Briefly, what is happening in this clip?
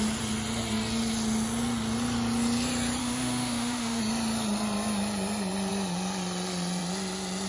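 Turbocharged diesel pickup truck engine at full throttle pulling a weight-transfer sled, a loud, steady note whose revs sag slowly.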